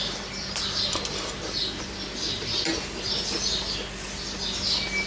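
Small birds chirping over and over in the background, with a few light clicks; the sharpest, about three seconds in, is a metal spoon set down against a ceramic bowl.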